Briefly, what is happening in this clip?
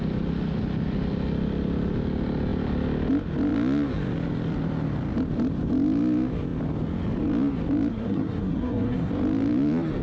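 Suzuki RM-Z450 four-stroke single-cylinder motocross bike being ridden, its engine running steadily under load.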